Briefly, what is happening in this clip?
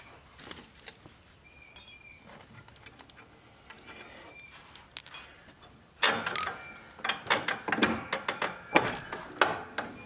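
Metal clinks, clicks and rattles of a Husqvarna lawn tractor's mower deck pins being worked loose and pulled out by hand. They come in irregular clusters of sharp knocks.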